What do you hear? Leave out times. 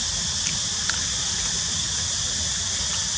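Steady, high-pitched chorus of insects, an unbroken drone without pauses.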